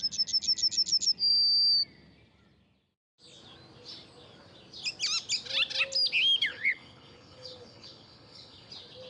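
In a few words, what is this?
songbirds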